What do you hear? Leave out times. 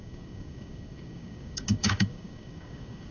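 Sparse, irregular clicks of a computer keyboard.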